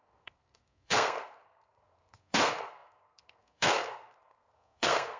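A Ruger LCP .380 pistol firing Freedom Munitions 100-grain remanufactured rounds: four evenly spaced shots about a second and a quarter apart, each a sharp crack with a short fading tail. The rounds fire and cycle without a hitch, and faint ticks come between the shots.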